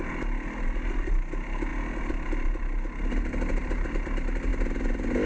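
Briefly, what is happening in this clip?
Dirt bike engine running under way on a rough woodland trail, its pitch rising and falling a couple of times with the throttle.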